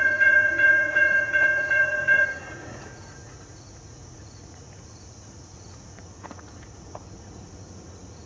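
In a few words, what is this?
crossing bell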